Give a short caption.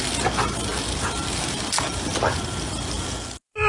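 A jet of water from a hose or sprinkler spattering into a plastic kiddie pool: a steady hiss and splash, with a few sharp clicks.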